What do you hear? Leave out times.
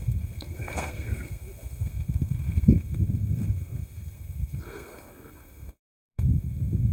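Outdoor ambience.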